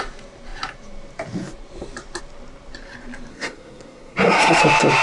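Light clicks of a T-handle driver and small parts being handled on a headlight projector, then, about four seconds in, a cooling fan starts as the projector is powered on: a steady whir with a whine that rises briefly and settles, and a few knocks of handling.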